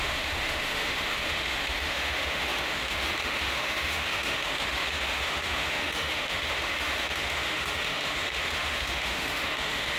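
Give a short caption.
Model train running on the layout's track: a Piko class 110 electric locomotive hauling ACME passenger coaches, with a steady rolling hiss, fine rapid ticking of wheels over rail joints and a low motor hum.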